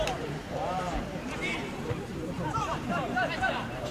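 Men's voices calling out on a football pitch, fainter than the commentary, over light outdoor background noise.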